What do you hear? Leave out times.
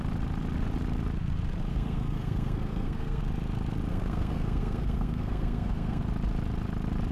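Royal Enfield Classic 500's single-cylinder engine running steadily while the motorcycle is ridden along the road.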